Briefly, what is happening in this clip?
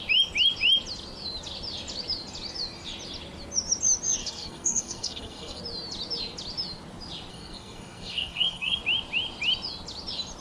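Sparrows chirping, short chirps repeated steadily throughout.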